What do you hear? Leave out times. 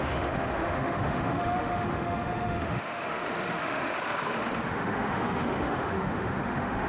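Several diesel farm tractor engines running steadily as a slow convoy of tractors drives along a highway, with road noise from tyres and passing traffic.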